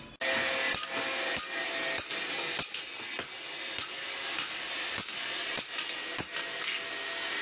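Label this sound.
hammer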